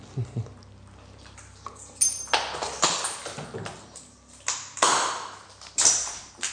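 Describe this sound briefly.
The heavy metal latch and door of a walk-in cold room being worked open.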